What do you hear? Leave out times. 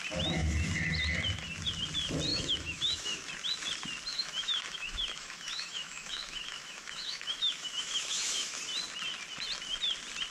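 Birds chirping with many quick, short repeated notes.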